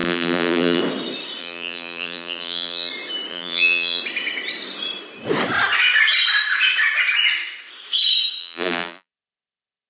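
Birds chirping and whistling in many short, quick calls, over an opening stretch of broad rushing noise. A sweeping whoosh comes about five seconds in and another near the end, after which the sound cuts off.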